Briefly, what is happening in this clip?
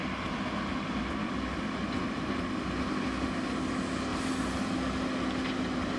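JCB Fastrac tractor running steadily while pulling a McHale V6 round baler that is picking up and baling straw, with a regular low pulsing under the engine.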